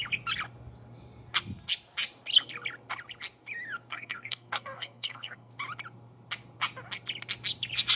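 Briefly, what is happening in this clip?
Budgerigars chattering in several bursts of rapid, high chirps and squawks, with short pauses between bursts.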